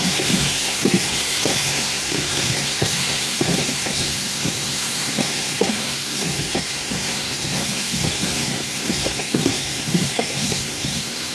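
Butternut squash cubes sizzling as they sauté in a nonstick frying pan, with a silicone spatula scraping and clicking against the pan as they are stirred. A sharper knock comes near the end.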